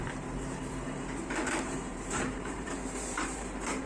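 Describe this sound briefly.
Screwdriver undoing the screws of a steel ATX computer case: a string of irregular light clicks and metallic knocks.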